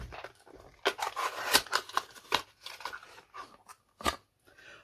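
Cardboard advent calendar door and product packaging being opened by hand: an irregular string of short crackles, rustles and clicks.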